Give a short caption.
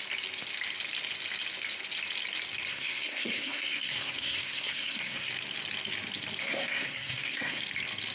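Marinade-coated squid pieces shallow-frying in hot oil on a flat tawa, a steady sizzle and crackle throughout. A few short, sharper scrapes and knocks come as a metal spoon turns the pieces in the pan.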